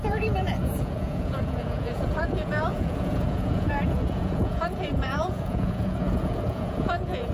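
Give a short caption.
Steady low rumble of wind buffeting the microphone while riding along, with muffled voices underneath.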